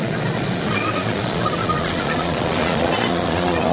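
Engine of the machine holding a concrete culvert pipe on a lifting sling, running steadily with a low hum while the pipe is lowered into place.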